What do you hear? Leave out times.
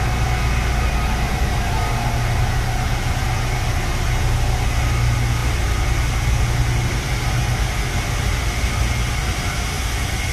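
Loud, steady machinery din of a container ship's engine room while under way: a constant low hum under a dense hiss from running engines and plant.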